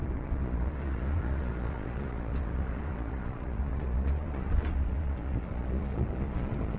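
Steady engine rumble and road noise heard inside a light truck's cab while cruising on a highway, with a few short clicks.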